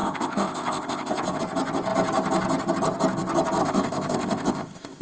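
A coin scratching the silver latex coating off a paper scratchcard in quick, rasping back-and-forth strokes. The scratching stops near the end.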